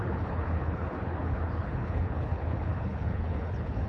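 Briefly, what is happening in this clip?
Diesel freight locomotives, an Alco C420 leading a set of EMD units, running and rolling past with their train.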